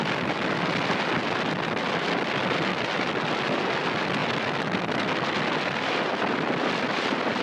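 Steady rush of wind buffeting the microphone on a motorboat running at speed, over the boat's engine and water noise.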